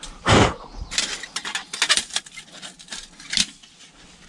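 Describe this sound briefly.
Folding Firebox camp stove being taken apart and packed flat: its thin metal panels clink, rattle and scrape against each other.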